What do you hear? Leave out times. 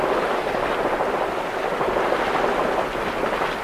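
Sea water rushing and hissing past a sailing yacht's hull as it sails along, mixed with wind: a steady wash of noise.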